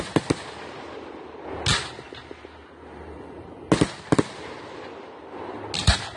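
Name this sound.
fireworks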